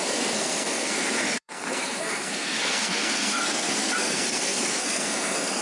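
Sea surf breaking and washing up a pebble beach, a steady rushing wash. About a second and a half in the sound drops out for a moment at a cut, then the surf continues.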